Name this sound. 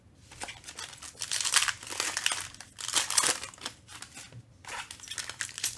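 foil wrapper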